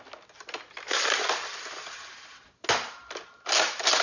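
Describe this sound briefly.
Nerf Rival Hades spring-powered pump-action blaster.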